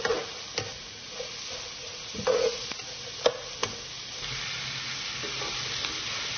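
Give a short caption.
Lemongrass, chillies, garlic and sliced beef sizzling in oil in a frying pan, with a slotted metal spatula stirring and scraping, clinking sharply against the pan many times.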